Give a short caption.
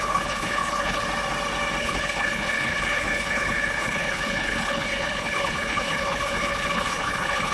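Starter cranking the DROTT excavator's Detroit Diesel engine.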